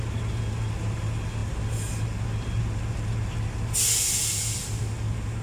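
Steady low hum of an idling truck diesel engine, with a short faint hiss about two seconds in and a louder hiss of escaping air lasting about a second a little past the middle.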